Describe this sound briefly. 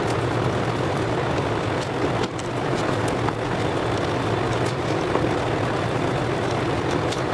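Steady running noise of a waste-oil burner heater with a low hum, broken a handful of times by short metal clinks of a wrench on the Peerless 700 transaxle's case as its bolts are undone.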